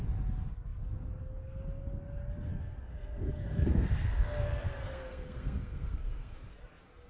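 Electric ducted fan of an E-flite F-15 Eagle RC jet (64 mm impeller) whining overhead, its pitch slowly rising and then falling as it passes, fading near the end. Heavy wind rumble on the microphone runs underneath and is the loudest part.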